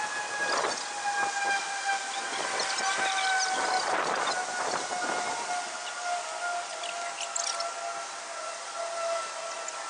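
Rustling and a couple of crackling knocks, loudest about four seconds in, as a wooden swarm box is handled among tree branches. Over this runs a steady whining tone that slowly falls in pitch, from an unidentified distant source.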